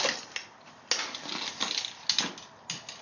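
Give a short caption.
Tape measure and fabric tool bag being handled while the bag is measured: a string of short, sharp, irregular clicks and clatters from the tape's metal blade, mixed with rustling of the bag's fabric.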